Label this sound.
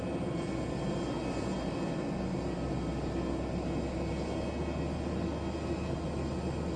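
jet engine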